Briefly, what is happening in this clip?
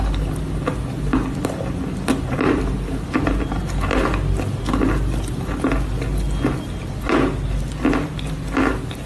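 Close-miked eating of a thick chalk paste from a metal spoon.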